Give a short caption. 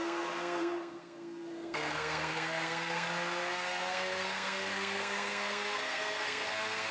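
Ford Mustang's engine at full throttle on a chassis dynamometer, revs climbing steadily.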